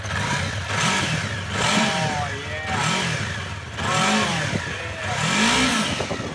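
A brand-new 2017 Yamaha R3's 321 cc parallel-twin engine, just started, is revved in about five quick throttle blips. Each blip rises and falls in pitch, and the engine settles back toward idle near the end.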